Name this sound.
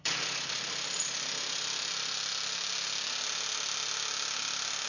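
hammer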